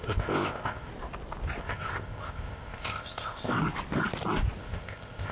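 A puppy giving short yelps, with three in quick succession about four seconds in.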